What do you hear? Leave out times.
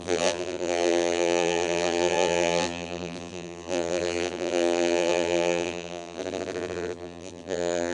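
Dirt bike engine revving in repeated bursts as the throttle opens and closes, the pitch rising and falling, with short quieter dips between bursts.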